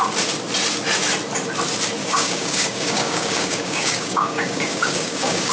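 A kitten licking and mouthing a thin plastic carrier bag: the bag crinkles and rustles in quick, irregular crackles, with small wet licking sounds among them.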